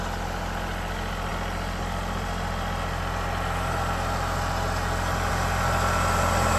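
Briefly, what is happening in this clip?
Kubota L3901 compact tractor's three-cylinder diesel engine running steadily.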